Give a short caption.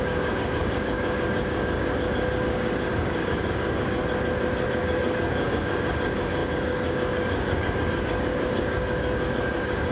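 Komatsu 830E haul truck's diesel engine idling steadily, with constant high tones riding over the rumble.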